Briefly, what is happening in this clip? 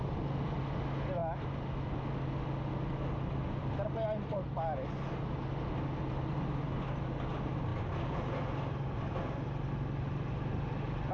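Small motorcycle's engine running at a steady cruise while riding along a road, with wind and road noise.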